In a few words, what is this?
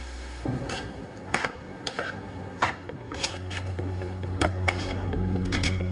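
stirring pot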